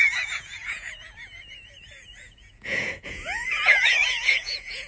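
A dog whining in high, wavering squeals that fade away, then grow loud again shortly after a short noisy burst about three seconds in.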